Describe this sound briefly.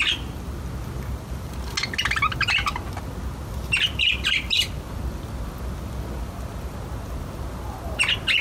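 Budgerigars chirping in short scattered bursts of a few quick high chirps, with pauses between.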